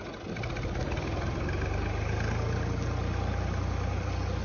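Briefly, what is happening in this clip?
UTB 445 tractor's diesel engine running.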